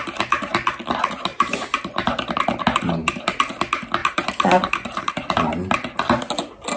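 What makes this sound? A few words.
cutlery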